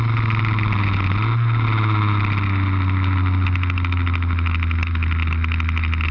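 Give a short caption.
Two-stroke engine of a Lambretta cut-down scooter with an RB20 kit, heard from on board at speed.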